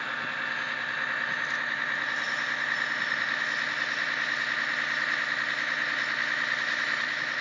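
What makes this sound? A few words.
fire truck engine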